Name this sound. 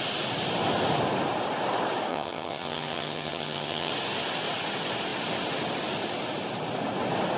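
ocean waves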